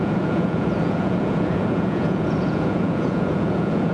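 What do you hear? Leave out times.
Armoured vehicles' diesel engines idling.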